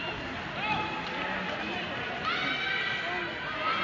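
Raised voices calling out across an ice hockey rink during play, with one long, high shout in the second half. Underneath is the rink's steady background noise.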